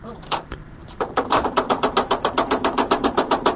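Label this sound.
hammer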